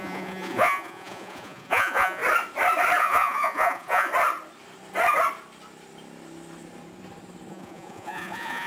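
Rooster crowing loudly in one long, broken crow of about three and a half seconds, with a fainter call near the end.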